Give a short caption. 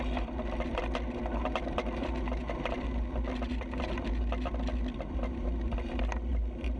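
Rumbling wind and road noise on a handlebar-mounted camera's microphone as a bicycle rides along a cycle lane, with small knocks and rattles from the bike over the road surface and motor traffic running alongside.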